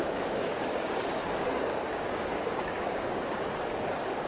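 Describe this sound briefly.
Shallow river current flowing steadily over rocks: an even rush of moving water.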